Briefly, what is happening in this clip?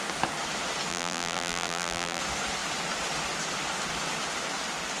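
Steady rain falling: an even hiss with a few sharp drop ticks now and then.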